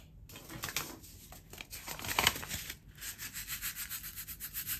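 Paper seed packet rustling and rubbing as it is handled, then a fast run of short scratchy strokes in the second half, as the packet is shaken or tapped to get beet seeds out.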